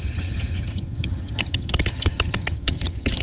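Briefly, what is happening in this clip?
A serving spoon scrapes and clinks in a cooking pot as chicken curry is dished onto steel plates, with light rustling and knocks of dishes on dry grass.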